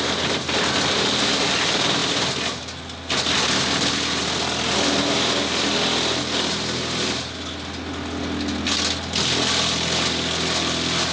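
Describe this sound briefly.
A John Deere 2038R compact tractor drives a Frontier WC1105 three-point PTO wood chipper, which runs steadily as pine branches are fed in and chipped.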